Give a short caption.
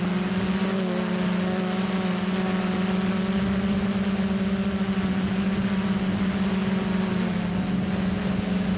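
DIY multirotor drone's electric motors and propellers running with a steady buzzing hum, picked up close by the drone's own onboard camera.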